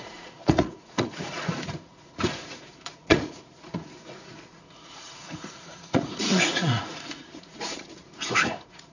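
Hardback books being handled and stacked onto a pile: several dull knocks as books are set down, with softer rustling and shuffling between them. About two-thirds of the way through, a man makes a short wordless voiced sound that falls in pitch.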